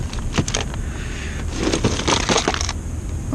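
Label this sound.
tackle box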